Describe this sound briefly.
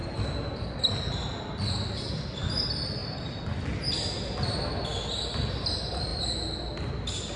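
Basketball being dribbled and bounced on a hardwood court, with many short high-pitched squeaks of basketball shoes on the floor, and players and spectators calling out, all echoing in a large gym.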